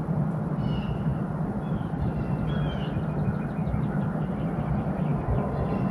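Wild birds calling faintly, a scattering of short high chirps and calls, over a steady low hum.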